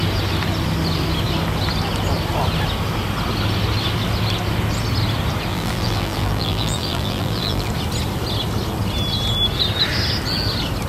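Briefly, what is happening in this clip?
A flock of ducks calling on a partly frozen pond: scattered short quacks and softer chatter over a steady low rumble.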